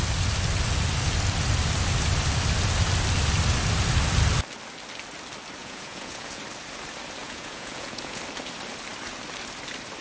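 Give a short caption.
Heavy rain pouring.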